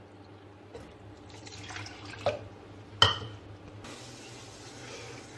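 Kitchen tap water running into a plastic measuring jug at a steel sink, with two sharp knocks about two and a half seconds in. A steady hiss comes in near the end.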